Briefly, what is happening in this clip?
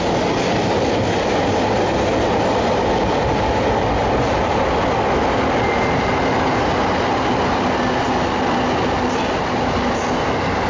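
A freight train of tank wagons rolling past.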